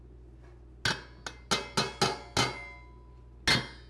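A metal plate knocked against the rim of a stainless steel mixing bowl: six sharp metallic clanks in quick succession, then a last, loudest one near the end, each ringing briefly. It is the knocking that shakes the last flour and spices off the plate into the bowl.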